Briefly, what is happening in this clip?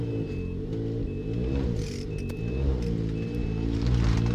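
Ski-Doo Expedition SE 900 Turbo snowmobile's turbocharged three-cylinder four-stroke engine running and rising and falling in revs as the sled backs down the trailer ramps in reverse, with a short reverse-warning beep repeating at a steady pace.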